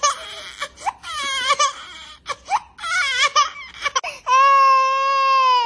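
Infant crying hard: a run of short, wavering, broken cries, then one long held wail starting about two-thirds of the way in.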